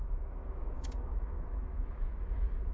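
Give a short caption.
Diesel lorries idling in a car park.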